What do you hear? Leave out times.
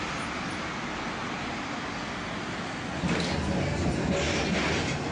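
Duewag M8S tram rolling along the track.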